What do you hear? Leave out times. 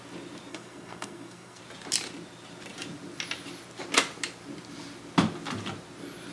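Scattered small clicks and light knocks of laptop plastic and metal parts being handled and lifted during disassembly.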